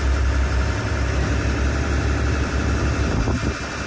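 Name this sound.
boat engine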